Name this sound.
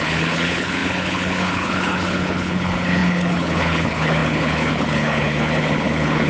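tractor engine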